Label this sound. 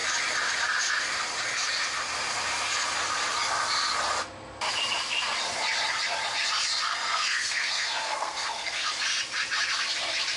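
air gun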